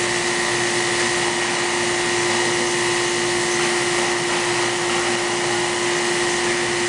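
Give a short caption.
CNC cylindrical grinder running during straight (traverse) grinding of a steel shaft, the grinding wheel spinning as it feeds along the workpiece. A steady, unchanging whine over a hum.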